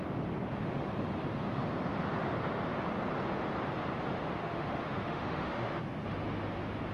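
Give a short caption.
Ocean surf breaking and washing in, a steady rushing noise with wind on the microphone.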